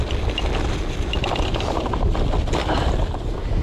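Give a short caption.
Gravel bike rattling and clattering over rough, frozen-solid ground, with rapid clicks and knocks throughout, under steady wind buffeting the microphone.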